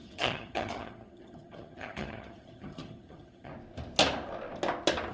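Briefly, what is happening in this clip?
Table football in play: a dozen or so sharp, irregular clacks and knocks as the ball is struck by the plastic figures on the rods and bounces off the table's walls.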